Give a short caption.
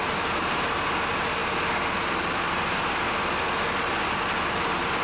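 A heavy engine running steadily, the kind that powers the crane hoisting the wrecked car out on its chain; a constant drone with no change in pitch or level.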